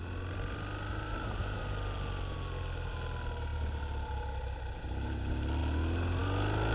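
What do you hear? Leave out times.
Motorcycle engine pulling away and revving up and down through the gears.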